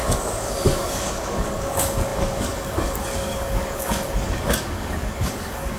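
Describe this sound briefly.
Passenger coach's steel wheels rolling slowly over yard track, squealing in a thin, steady tone, with irregular clicks and knocks over rail joints and points.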